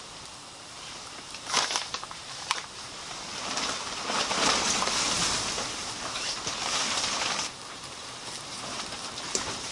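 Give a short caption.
Omelette eggs sizzling and crackling in a frying pan over a camp stove, with scattered light clicks.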